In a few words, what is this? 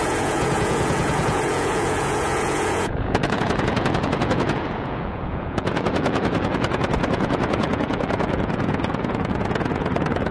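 gunfire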